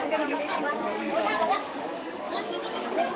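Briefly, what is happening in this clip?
Crowd chatter: many people talking at once in a busy indoor mall, a steady babble of overlapping voices with no single clear speaker.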